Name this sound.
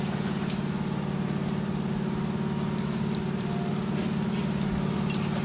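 truck engine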